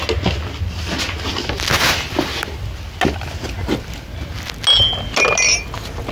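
Light knocks and clinks of hard objects being handled, with two sharp ringing clinks about four and a half and five seconds in.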